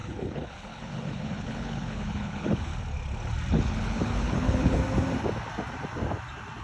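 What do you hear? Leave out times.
An engine running steadily, a low hum over a rumble.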